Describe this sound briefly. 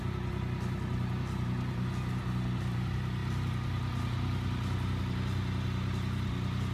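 Triumph Tiger three-cylinder motorcycle engine idling steadily through a Delkevic carbon-fibre slip-on silencer.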